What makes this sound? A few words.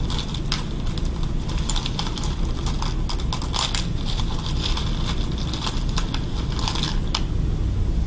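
buttons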